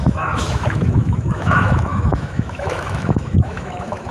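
Someone wading through shallow floodwater: uneven sloshing and splashing steps, each with a low thud.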